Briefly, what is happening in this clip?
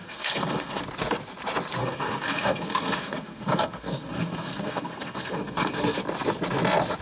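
A dashcam power cable being tucked by hand into the headliner seam above the windscreen: irregular rustling and scraping with many small clicks and taps as the headliner edge is pulled down and the cable pushed in.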